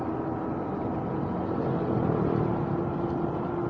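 KYMCO Super8 scooter being ridden at a steady pace: its engine and the road noise make an even drone with a faint constant hum.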